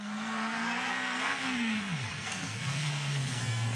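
Rally car engine, a Renault Clio, running hard at high revs, then dropping sharply in pitch about halfway through before settling at a lower, steady pitch, over a constant rush of noise.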